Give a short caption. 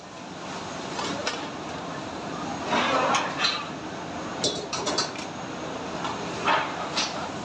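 A steel ladle and a small steel plate clank and scrape against a large steel pan as a curry is stirred.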